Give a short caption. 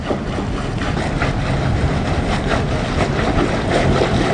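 Twin Yanmar diesel inboard engines of a 1998 Luhrs 36 sport fisher running steadily at slow harbor speed, with wind on the microphone.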